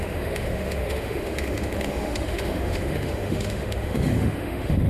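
Aerosol spray paint can hissing as white paint goes onto the wall, with wind rumbling on the camera's microphone and scattered small clicks.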